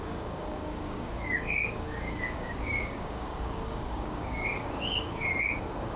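Short bird chirps in two small groups, one about one and a half seconds in and another about four and a half to five and a half seconds in, over a steady low background noise.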